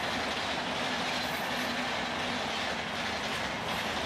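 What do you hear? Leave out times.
Long express passenger train of Indian Railways coaches running past at speed.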